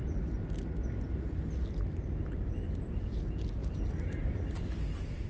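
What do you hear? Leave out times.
A Shih Tzu gnawing a thin twig held between its front paws, with faint scattered crunches and clicks, over a steady low outdoor rumble.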